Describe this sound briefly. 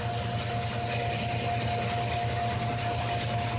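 Tractor-driven hazelnut thresher (patoz) running steadily: a low engine drone with a steady whine over it.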